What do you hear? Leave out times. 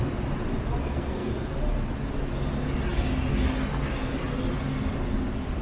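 City street ambience: road traffic running steadily alongside the sidewalk, with passersby's voices.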